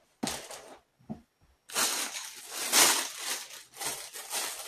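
Clear plastic packaging crinkling as it is handled: a couple of short rustles, then steady crinkling from about two seconds in.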